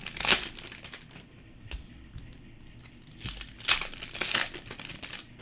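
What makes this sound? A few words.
card pack wrapper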